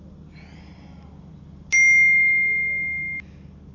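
Smartphone text-message notification: a single bright ding about two seconds in that rings on, fading, for about a second and a half before cutting off abruptly.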